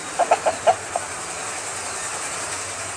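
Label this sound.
rooster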